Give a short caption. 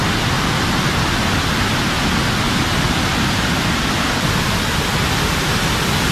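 A rain-swollen mountain waterfall and stream rushing over rocks, in a steady, unbroken rush of water.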